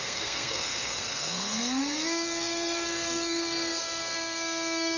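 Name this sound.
oscillating multi-tool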